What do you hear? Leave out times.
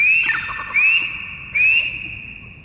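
Francolin (teetar) calling.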